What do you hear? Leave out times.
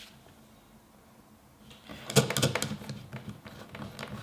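Handling noise from a whetstone in a stone holder on a wooden table.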